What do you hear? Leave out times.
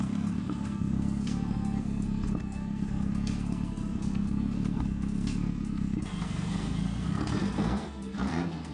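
VW T4 van's turbocharged 1.8T four-cylinder engine running loudly through a 3-inch straight-through side-exit exhaust with the cutout open.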